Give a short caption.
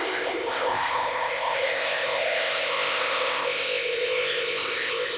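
2019 Kawasaki ZX-6R's 636 cc inline-four on a motorcycle dyno during a power run. It holds steady revs with a few small rises in pitch.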